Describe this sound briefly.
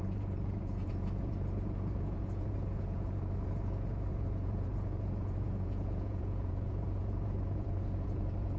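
Cessna 172's piston engine and propeller droning steadily, heard from inside the cockpit.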